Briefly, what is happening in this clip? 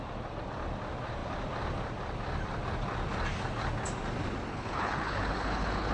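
Scania 164G 580 V8 diesel truck with open exhaust pipes under load, passing close by. The engine note rises and falls in pitch several times.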